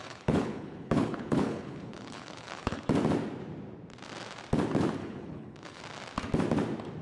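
'Fools Gold' fireworks cake firing shots that break into crackling gold chrysanthemums: a sharp bang every second or so, each trailing off into a haze of crackling.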